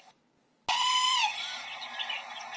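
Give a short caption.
Parrot calling: shrill, arched squawks that rise and fall in pitch, coming in quick groups.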